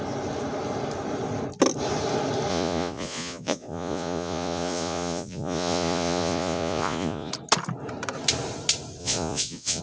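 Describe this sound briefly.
Charcoal forge fire under an air blast, presumably from a fuigo box bellows.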